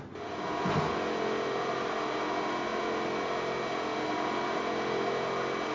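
Overhead crane's electric hoist starting about half a second in with a low knock, then running steadily with a hum of several steady tones as it lifts a load on a chain sling.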